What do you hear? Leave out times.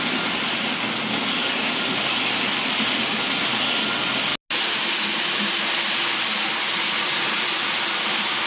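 Roco H0-scale Taurus electric locomotive model with its train of tank wagons running along the track: a steady rushing noise from wheels, motor and the locomotive's sound decoder.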